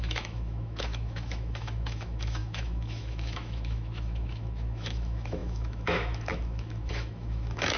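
Tarot cards being shuffled and handled: a run of soft, irregular card taps and slaps, with a sharper snap about six seconds in and a brief rustle near the end, over a steady low hum.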